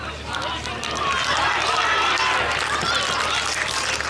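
Voices from a junior football team huddle, several people speaking at once and growing louder from about a second in, over a steady low hum.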